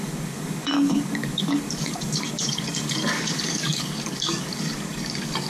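Sake poured from a glass bottle into a ceramic tokkuri decanter: one sharp clink of glass on ceramic about half a second in, then a light, uneven trickle and splash of liquid filling the narrow-necked flask.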